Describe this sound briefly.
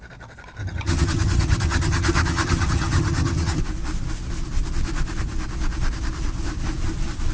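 Close-miked eating: food being bitten, crunched and chewed right at the mouth. A long, dense stretch of crunching gives way to shorter bouts with pauses between.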